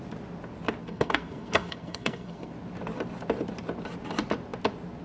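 About a dozen light, irregular clicks and taps of a wooden toothpick picking at the gap around a plastic button on a Bosch dishwasher's control panel, clearing the food build-up that makes the button stick.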